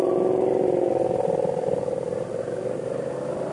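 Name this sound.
motorcycle engine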